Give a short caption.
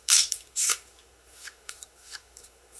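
Cardboard and plastic toy packaging being handled and opened: sharp scrapes and clicks.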